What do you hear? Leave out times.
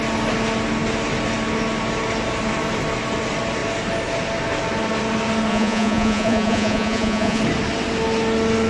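Horizontal hydraulic cardboard baler and its feed conveyor running: a steady machine hum over constant noise, the hum swelling slightly now and then.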